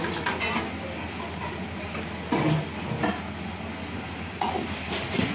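Metal ladle clanking and scraping against a large metal wok as sev is dropped in and stirred through the Manchurian mixture, over a steady background rush of noise.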